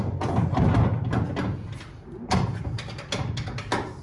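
Metal hand tools and motorcycle parts knocking and clanking as they are handled during suspension work, with a cluster of knocks about a second in and sharper clanks near two and a half seconds and twice more near the end.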